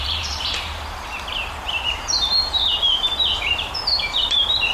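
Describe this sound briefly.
Wild songbirds singing.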